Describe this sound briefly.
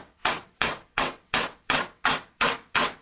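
Sanding block being rubbed back and forth over the edge of a rocket's switch band (a short body-tube ring), squaring the edge and taking off its ridge.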